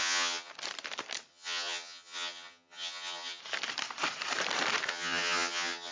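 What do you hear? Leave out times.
Brown paper bag being unfolded and opened by hand.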